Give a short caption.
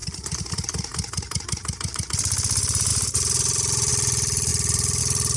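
Miniature model engine running with a fast, even putter while it drives a belt-driven hopper machine.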